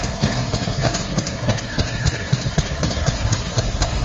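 Engine of a small motorized rail trolley running with a steady, quick chugging beat of about five pulses a second as it moves off along the tracks.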